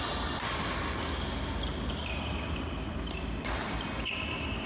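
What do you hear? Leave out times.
Badminton rally: rackets strike the shuttlecock with sharp cracks several times, and court shoes squeak on the floor. A steady low hum runs underneath.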